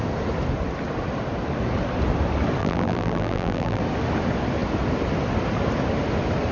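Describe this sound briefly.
Ocean waves breaking on a beach.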